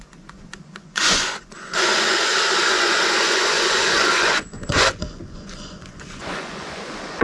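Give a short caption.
A hammer strikes repeatedly while corrugated roofing sheets are fixed to an A-frame's timber roof.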